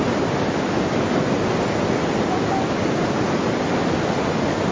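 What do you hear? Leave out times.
Rushing stream water, a loud, steady hiss.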